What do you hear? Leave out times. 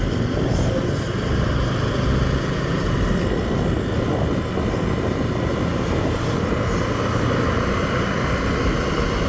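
Motorcycle riding slowly through city traffic: engine running under steady wind and road noise on the rider's camera microphone.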